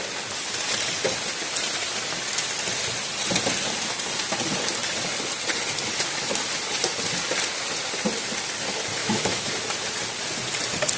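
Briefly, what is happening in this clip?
Steady rain falling through a leafy forest canopy: an even hiss with many scattered drops ticking and tapping close by.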